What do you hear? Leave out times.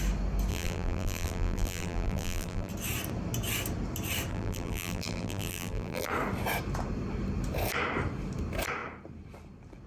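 Fresh broad beans being peeled by hand: a steady run of small clicks and snaps as the skins split and the beans drop into bowls, with a knife cutting on a wooden board.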